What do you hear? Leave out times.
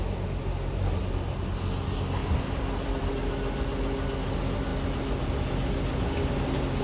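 Truck engine running with wind rushing over a phone held out of the cab window.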